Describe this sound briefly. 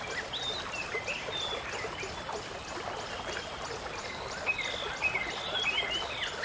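Shallow river water running steadily, with gulls calling over it: many short cries and a few longer trilling calls.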